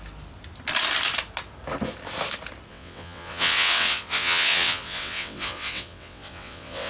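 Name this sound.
plastic wrap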